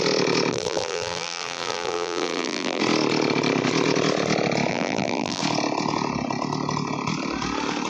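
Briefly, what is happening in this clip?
Stihl MS 382 two-stroke chainsaw cutting through a teak log.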